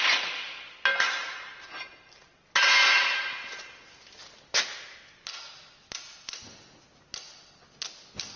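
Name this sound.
cold saw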